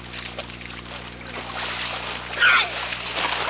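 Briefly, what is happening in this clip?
Water splashing in a small inflatable pool as a child is splashed about.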